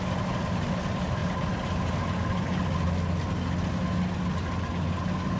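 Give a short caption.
Kubota DC-105X combine harvester running steadily while harvesting: a constant diesel engine hum mixed with the even whir of its cutting and threshing machinery.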